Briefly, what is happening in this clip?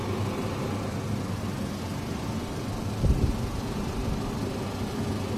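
Steady hum and fan noise of a running cinema xenon lamphouse and its power supply, with a constant low mains hum underneath.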